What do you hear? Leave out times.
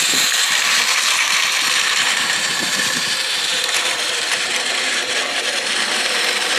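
Plarail toy train's small battery motor whirring, with its plastic wheels rattling along the plastic track.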